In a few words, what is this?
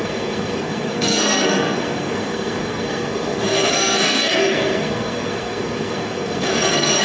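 bench grinder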